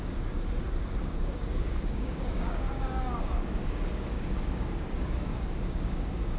和一路131巷, Keelung City - At the pier
At the pier, Fishing, Old people